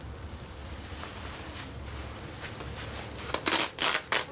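Hook-and-loop fastener at the wrist being ripped open in several short, loud rasping pulls near the end, after faint rustling of glove and jacket fabric.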